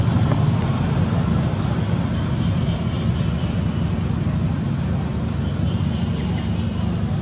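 Steady low rumble and hiss of outdoor background noise, with a few faint high chirps.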